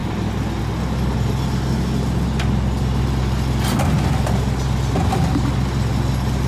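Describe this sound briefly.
Mack LE garbage truck's diesel engine and McNeilus rear-loader hydraulics running at raised revs with a steady whine while the packer cycles.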